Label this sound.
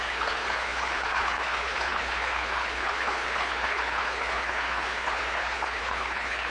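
applause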